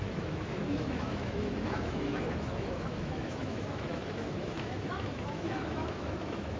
Fontaine de la Trinité, Pl. de la Trinité, Toulouse, France - coffee place
place, coffee, people talk, traffic, street, people walk
Occitanie, France métropolitaine, France, 5 November 2021, ~14:00